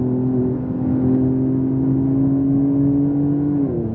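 Porsche 911 Turbo S's twin-turbo flat-six pulling under acceleration, heard from inside the cabin. Its pitch climbs slowly, then drops suddenly near the end at an upshift.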